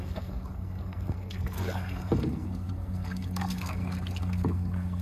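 Kayak paddles dipping and water trickling and splashing around a plastic sit-on-top kayak, with scattered small knocks, over a steady low hum.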